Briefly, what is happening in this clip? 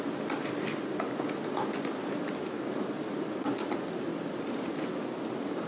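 Typing on a laptop keyboard.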